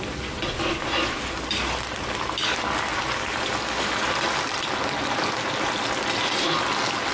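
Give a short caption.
Diced potatoes deep-frying in hot oil in a wok: a steady low sizzle.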